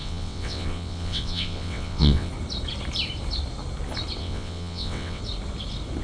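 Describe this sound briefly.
Small birds chirping faintly, many short high calls scattered throughout, over a low outdoor hum.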